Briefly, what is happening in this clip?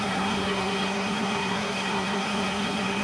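Delta 3D printer's stepper motors humming steadily as the effector moves down toward the bed during an auto-calibration run.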